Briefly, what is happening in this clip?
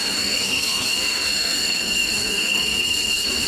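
Northrop Grumman X-47B's turbofan engine running at low power, a steady high whine over a rushing hiss.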